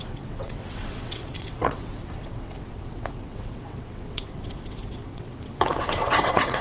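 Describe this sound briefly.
Plastic measuring spoons scooping and tipping dry yeast and sugar into a bowl of water.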